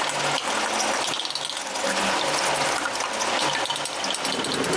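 Wooden spatula beating a raw egg in a frying pan: fast, irregular clicking and scraping of wood against the pan.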